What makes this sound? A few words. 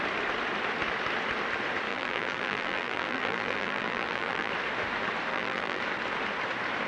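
audience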